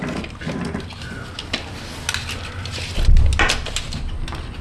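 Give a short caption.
Handling of a steel tape measure: the blade is pulled out and set against the wall, giving scattered clicks and rattles.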